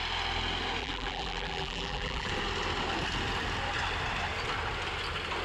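Massey Ferguson 9500 tractor's diesel engine running steadily under load while it pulls a disc harrow through dry soil, passing close by.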